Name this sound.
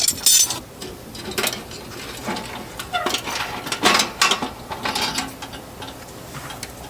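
wood stove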